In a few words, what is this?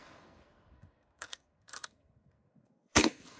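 shotgun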